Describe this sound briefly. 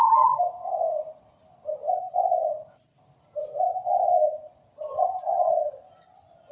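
Zebra dove (perkutut) cooing.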